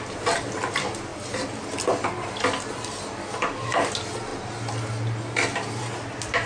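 A spoon stirring mutton in a watery masala inside a pressure cooker, knocking and scraping irregularly against the metal pot, over a steady low hum.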